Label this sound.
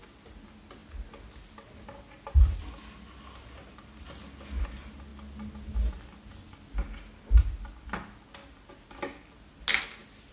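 tapping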